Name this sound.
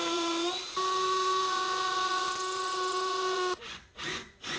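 cordless drill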